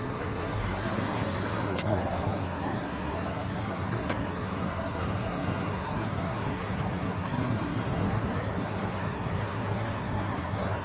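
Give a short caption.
Steady running noise of an idling motor coach parked at the curb, mixed with passing street traffic, with two brief clicks early on.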